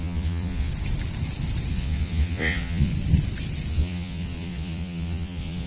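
Outdoor park ambience: a steady rain-like hiss over a low rumble, with a short high chirp about two and a half seconds in and a couple of soft thumps just after.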